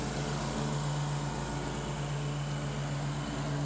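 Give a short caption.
Ariens Ikon zero-turn riding mower running steadily with its blades cutting grass: a constant engine hum with a slight pulse, over the rush of the mower deck.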